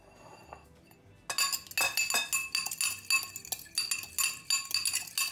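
A metal fork whisking egg yolks in a ceramic ramekin, clinking against the bowl's sides about four times a second. The clinking starts about one and a half seconds in.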